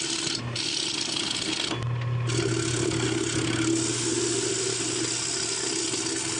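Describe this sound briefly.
Jet mini wood lathe running with a steady motor hum while a hand-held turning tool cuts a spinning wooden bowl blank, giving a rough hissing cutting noise. The cutting stops for short moments several times as the tool lifts off the wood, leaving only the hum.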